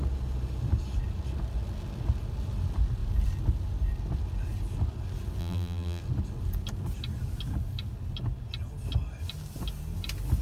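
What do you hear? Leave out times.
Inside a moving car on wet roads: steady low engine and tyre rumble.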